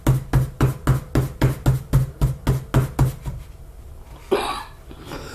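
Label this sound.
thumping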